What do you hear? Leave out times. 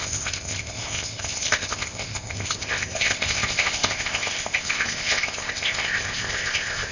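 Sesame-coated mackerel pieces deep-frying in a pan of hot oil.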